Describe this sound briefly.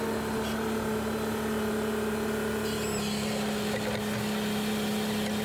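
Tractor engine running steadily under load in the field.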